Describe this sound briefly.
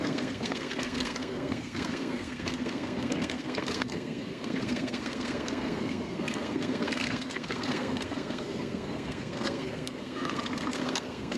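Mountain bike riding fast down a dirt singletrack: a steady rolling rumble from the tyres on the trail, broken by frequent knocks and rattles from the bike over rough ground.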